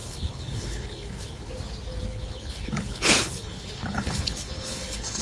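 A ewe's soft, low rumbling grunts to her newborn lamb, coming and going quietly, with one short louder noise about halfway through.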